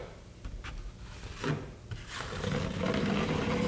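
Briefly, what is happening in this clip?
Taping knife scraping through drywall mud along a round corner bead in two strokes, with a short click between them.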